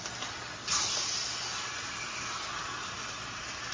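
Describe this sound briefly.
Chopped meat sizzling in a stainless steel frying pan as it is stirred with a wooden spatula.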